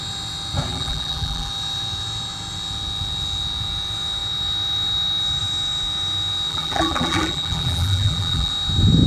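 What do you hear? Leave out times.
K-36 steam locomotive No. 489 standing and simmering.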